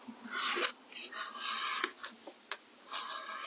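Hobby knife blade drawn through thin card: several short, faint scratchy cuts, each about half a second long, with a few sharp ticks in between.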